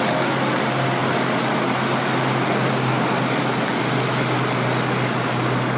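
Steady low engine drone under a wash of outdoor noise.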